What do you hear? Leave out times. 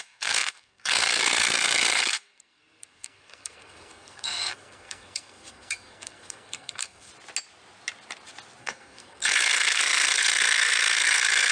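Impact wrench hammering on a supercharger hold-down bolt: a few short bursts.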